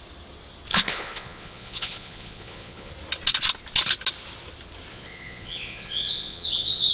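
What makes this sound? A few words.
air rifle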